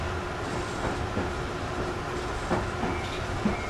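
Running sound inside the motor car of a Tobu 50050 series electric train: a steady rolling rumble with the air conditioning running and a few clacks of the wheels over rail joints. A steady high tone comes in about three seconds in.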